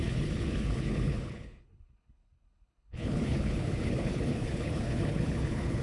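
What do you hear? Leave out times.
Hot-air balloon's propane burner firing in loud, steady blasts.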